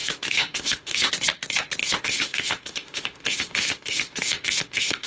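A deck of tarot cards being shuffled by hand: a steady, rapid run of short card slaps and riffles, about five a second.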